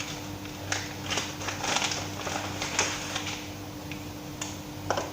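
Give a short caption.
Graham crackers being laid by hand into a plastic food container: scattered light clicks and taps, over a steady low hum.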